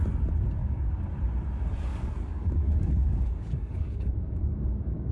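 Low, steady rumble of a car driving, heard from inside the cabin: engine and road noise.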